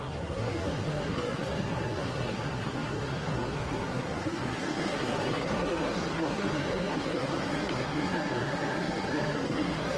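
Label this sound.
truck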